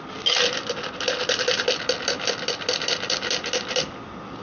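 Stainless-steel cocktail shaker and fine-mesh strainer knocking together in quick metallic taps, shaking the last of the strained drink through. A sharper knock comes first, then about five ringing taps a second for roughly three seconds.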